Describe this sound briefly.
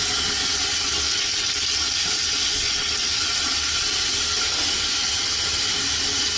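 Steady hiss of water running from a tap. Now and then comes a faint short scrape of a safety razor on a lathered scalp.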